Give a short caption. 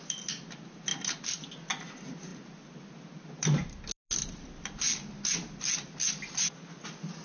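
Ratchet wrench with an extension undoing the thermostat housing bolts on a 5.9 Magnum V8: bursts of metallic ratcheting clicks and clinks.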